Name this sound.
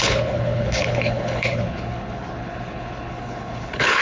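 paint mixer paddle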